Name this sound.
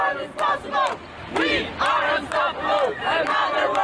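crowd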